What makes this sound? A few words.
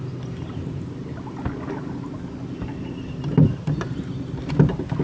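boat motor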